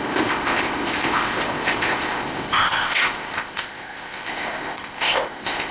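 Paper and desk handling: sheets of paper rustling, with a few sharp clicks and knocks. The loudest rustle comes about halfway through.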